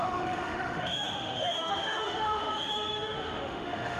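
Wrestling hall ambience with voices shouting across the room, and a whistle blown long and steady from about a second in to nearly the end, with a short break near the end.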